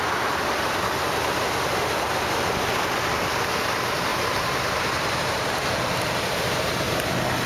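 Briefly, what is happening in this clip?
Wind buffeting the microphone over the steady idle of a 1991 Chevrolet S10 pickup's engine.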